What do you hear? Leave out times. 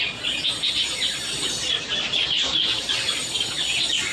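Birds chirping constantly, many short chirps overlapping into a steady chatter.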